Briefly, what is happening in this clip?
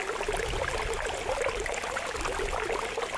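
Shallow water running steadily through a narrow cut in a mud bank, full of small puti (barb) fish splashing and flapping in the flow, with many small splashes throughout.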